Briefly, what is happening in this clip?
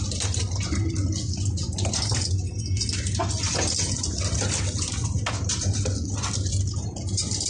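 Domestic high-flyer pigeons cooing in their loft.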